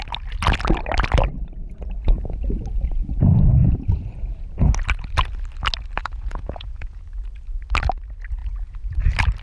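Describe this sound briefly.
Water rushing and gurgling around an underwater camera housing during the fight with a speared wahoo, with many sharp knocks and clicks and a low rumble.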